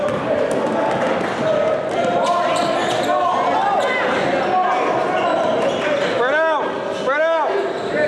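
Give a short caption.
Basketball bouncing on a hardwood gym floor during play, amid spectators' talk and shouts that echo around a large hall.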